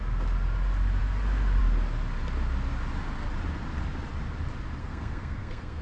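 A motor vehicle passing on a street, its noise swelling to loudest about one and a half seconds in and then easing to a steady traffic hum.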